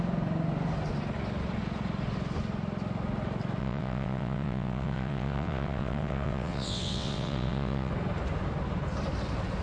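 Rental go-kart engine running at speed, heard onboard, with a steady drone throughout. A brief high-pitched squeal comes about seven seconds in.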